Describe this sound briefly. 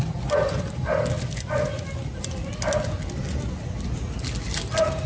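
An animal calling in about eight short, irregularly spaced calls, with faint light clicks between them.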